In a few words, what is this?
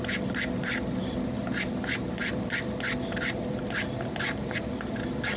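vegetable peeler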